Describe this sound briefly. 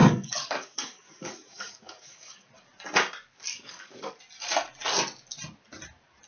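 Trading card packs being opened and handled: wrappers crinkling and cards rustling and sliding in short, irregular bursts.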